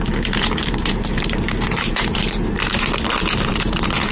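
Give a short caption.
Plastic bead packaging crinkling and crackling as it is handled and opened.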